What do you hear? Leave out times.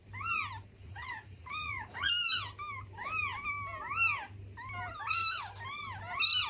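Two-day-old newborn kittens mewing in short, high, thin calls.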